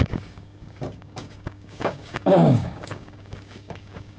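Scattered light clicks and knocks of handling around the motorcycle, with one short voice-like sound falling steeply in pitch about two and a half seconds in, over a faint steady hum.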